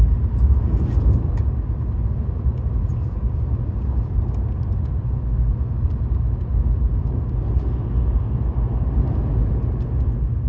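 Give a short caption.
Passenger train running at speed, heard inside the carriage: a steady low rumble of the wheels and running gear.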